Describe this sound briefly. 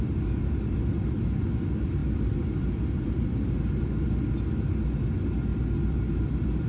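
Steady roar of engine and airflow noise inside the cabin of a Boeing 737-800 in flight, heard from a window seat, with a faint steady hum running through it.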